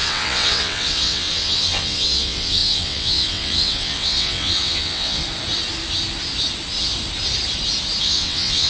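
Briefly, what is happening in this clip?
Insects chirping in a steady, rapidly pulsing high chorus over a low steady rumble.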